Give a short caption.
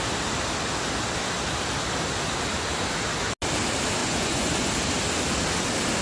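Fast mountain creek rushing over rocks and pouring over a concrete weir: a steady, even roar of white water.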